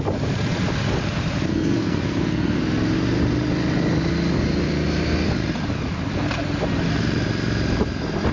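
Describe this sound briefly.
Several motorcycles riding by in a group, their engine notes rising and falling under a steady rumble, with heavy wind noise on the microphone.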